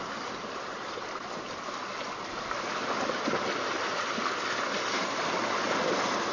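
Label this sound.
ocean waves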